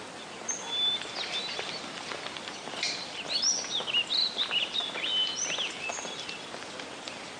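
Small birds chirping and twittering over a steady background hiss, with quick, sliding high calls that come thickest in the middle. A single sharp click about three seconds in is the loudest moment.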